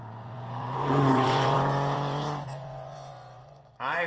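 An Austin-Healey Bugeye Sprite driving past, its steady hum swelling to its loudest about one and a half seconds in and then fading away.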